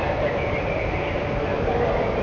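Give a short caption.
A steady, loud mechanical drone with a humming tone.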